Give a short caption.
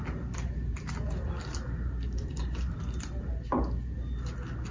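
Small clicks, taps and crinkles of medical supplies being handled on a tray table, over a steady low room hum.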